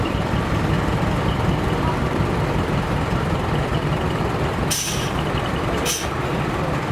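Diesel engine of a decorated medium-duty truck running with a steady low rumble. Two short, sharp air-brake hisses cut in about four and a half and five and a half seconds in.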